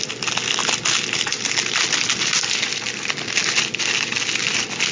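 A fortune cookie's plastic wrapper crinkling as fingers squeeze and knead it, with the crushed cookie inside, in an irregular run of crackles. One sharp crack about two and a half seconds in is louder than the rest.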